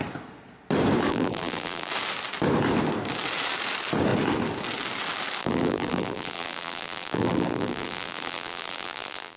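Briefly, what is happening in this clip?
A 31-shot consumer fireworks cake with 1-inch and 1.2-inch tubes firing.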